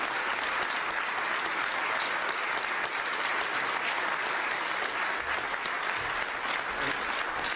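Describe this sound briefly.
Audience applauding, long and steady at a loud, even level.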